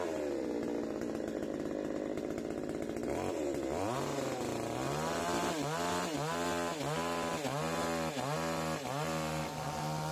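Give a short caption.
Chainsaw running at high revs while cutting wood, its pitch dipping and recovering again and again under load.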